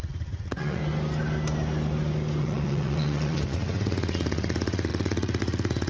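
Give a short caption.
Honda Click scooter's single-cylinder four-stroke engine idling steadily through an aftermarket Apido V4 exhaust pipe.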